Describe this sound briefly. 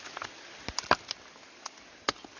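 A small hand pick striking and prying into compact river gravel.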